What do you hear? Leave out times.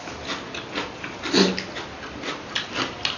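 Close-miked chewing and wet mouth sounds of a person eating rice and curry by hand: a steady run of small clicks and lip smacks.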